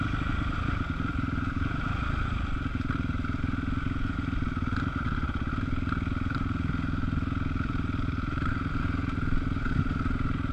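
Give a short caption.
Yamaha YZ450F dirt bike's 450 cc four-stroke single-cylinder engine running under a rider.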